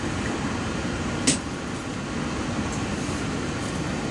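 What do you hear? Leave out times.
Steady hum and rumble inside a Walt Disney World monorail car.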